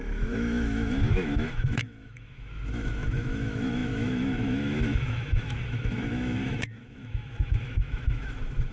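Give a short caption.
Enduro motorcycle engine being ridden hard over a rough forest trail, its pitch rising and falling as the throttle is opened and closed, with frequent low thumps.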